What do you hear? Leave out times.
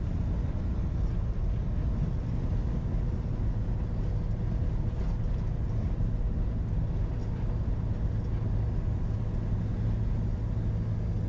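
Steady drone of a semi truck's diesel engine and road noise heard inside the cab while driving.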